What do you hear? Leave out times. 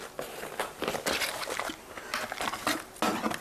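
A small cardboard box being opened and a diamond grinding cup unpacked: irregular rustling and crinkling of packaging with many small clicks and knocks.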